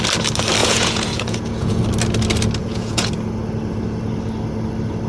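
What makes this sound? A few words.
paper bag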